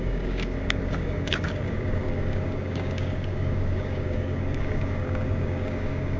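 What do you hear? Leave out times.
Mercedes-Benz Citaro city bus engine running with a steady low hum.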